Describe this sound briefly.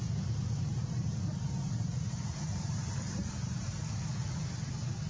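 A steady low rumble with a constant high hiss above it, unchanging throughout.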